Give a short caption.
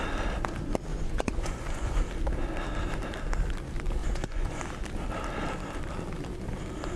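Outdoor street ambience heard while walking, with a steady low rumble of wind on the microphone and faint, recurring higher tones.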